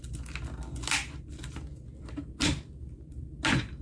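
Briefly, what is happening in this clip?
A thin metal pick scraping, clicking and tearing as it pries the base plate off a 2009 Apple aluminium keyboard, in scattered short bursts over a steady low hum.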